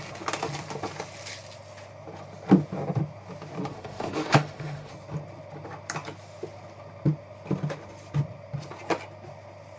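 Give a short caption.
A cardboard trading-card hobby box being handled and opened: its lid lifted off and the small inner box taken out and set down on the mat, giving scattered taps, scrapes and rustles of cardboard.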